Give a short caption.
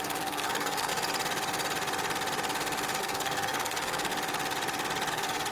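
Steady mechanical whir and hum of a Super 8 film projector running, with a constant hiss.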